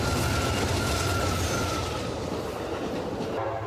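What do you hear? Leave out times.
Freight locomotive air horn sounding a multi-note chord in several long blasts.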